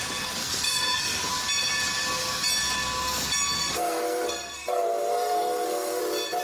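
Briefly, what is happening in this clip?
Steam locomotive No. 90, a 2-10-0 Decapod, moving slowly, its wheels on the rails giving a steady high squeal and clicking.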